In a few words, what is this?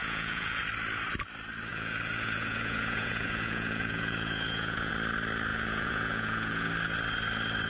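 helicopter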